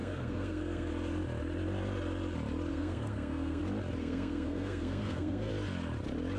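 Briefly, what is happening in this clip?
KTM dirt bike engine running under riding load, its pitch rising and falling over and over as the throttle is worked over rough trail.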